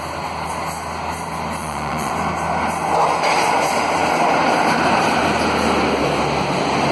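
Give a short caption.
Indian Railways WAP-4 electric locomotive's horn.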